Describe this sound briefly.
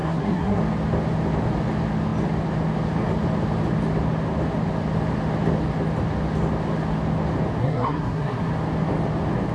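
Interior running sound of a JR Kyushu 811 series 100 subseries electric train motor car (MoHa 811-108) cruising at steady speed: continuous wheel-on-rail rumble with a steady low hum.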